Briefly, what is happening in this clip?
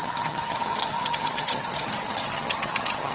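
Heljan OO gauge Class 45 model's LokSound decoder playing the Legomanbiffo Sulzer diesel engine sound through its EM1 speaker as the train runs, with the model's wheels clicking over the rail joints.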